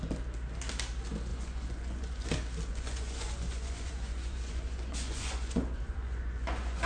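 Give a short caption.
Clear shrink-wrap being stripped off a sealed trading-card box and crumpled, with scattered clicks and knocks as the box is handled. A steady low hum runs underneath.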